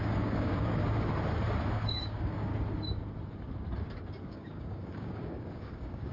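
KAMAZ dump truck's V8 diesel engine running as it drives past on a gravel road, with tyre noise and the towed caravan and tank trailers rattling. Two short squeaks come about two and three seconds in, and the sound eases off as the truck moves away.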